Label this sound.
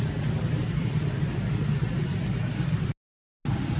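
engine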